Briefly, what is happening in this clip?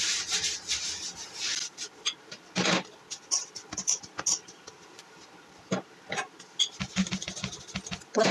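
Wooden rolling pin rolling paratha dough out thin on a board: a few separate knocks.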